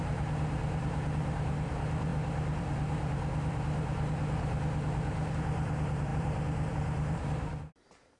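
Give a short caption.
Twin-turbocharged 454-cubic-inch LS V8 running on an engine dyno.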